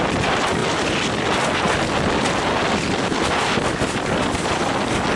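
Strong wind buffeting the microphone of a camera mounted on a windsurf rig sailing fast over choppy water, a steady, dense rush of noise, with the water rushing beneath the board.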